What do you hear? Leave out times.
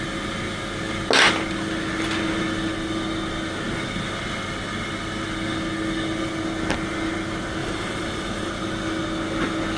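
Steady low electrical hum from equipment in a small room.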